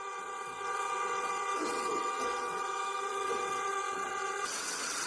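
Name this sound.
vehicle horn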